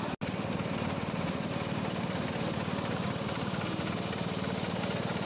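Small internal-combustion engine of a miniature railway locomotive idling with a fast, even putter.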